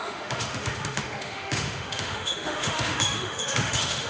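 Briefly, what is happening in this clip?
Several basketballs bouncing irregularly on a gym floor during warm-up shooting, with short high squeaks and the chatter of spectators echoing in a large gym.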